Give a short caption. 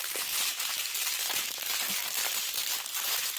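Thin plastic bags of diamond painting drills crinkling and rustling as they are handled and sorted, a continuous crackling.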